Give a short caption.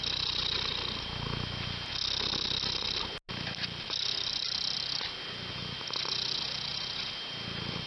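Domestic cat purring steadily.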